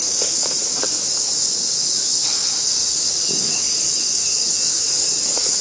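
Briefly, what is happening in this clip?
A steady, high-pitched chorus of insects buzzing without a break. A few faint clicks and rustles come on top of it.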